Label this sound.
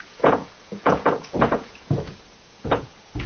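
knocking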